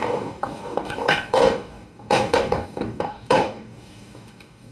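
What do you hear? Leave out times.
A serving utensil knocking and scraping against a frying pan and a stainless steel pot while minced meat is spooned onto rice.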